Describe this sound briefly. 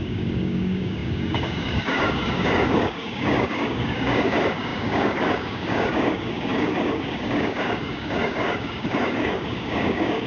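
CC 203 diesel-electric locomotive rumbling as it slowly hauls a passenger train past.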